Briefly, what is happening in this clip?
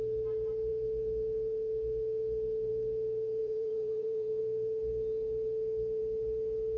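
Aiwa HS-PS100 cassette player playing back a steady pure tone of about 440 Hz during speed calibration.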